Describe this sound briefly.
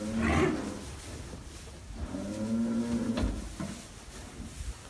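Heifers mooing: two low, drawn-out moos.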